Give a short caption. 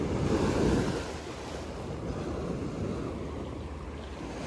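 Small sea waves breaking and washing up a sandy beach at the water's edge.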